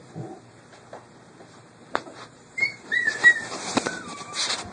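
Three-week-old Doberman puppies giving a few high, thin squeaks and a short falling whine in the second half, over rustling and a few knocks.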